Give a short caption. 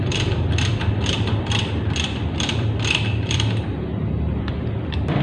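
Hand ratchet wrench clicking on a motorcycle front-shock mounting bolt. A few scattered clicks come first.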